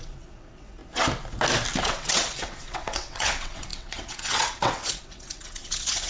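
Clear plastic wrapping crinkling and rustling as hands open and handle a pack of trading cards, with several sharper crackles among the rustle.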